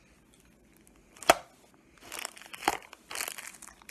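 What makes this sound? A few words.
plastic bag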